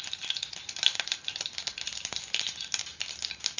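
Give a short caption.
Mustard seeds and two dried red chillies frying in hot coconut oil in a nonstick kadai.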